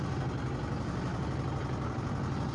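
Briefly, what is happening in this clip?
Small wooden fishing boat's motor running steadily underway at sea, with wind and water noise over it.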